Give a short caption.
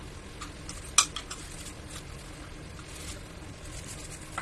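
A few sharp, short clicks and taps of kitchen containers being handled on a countertop.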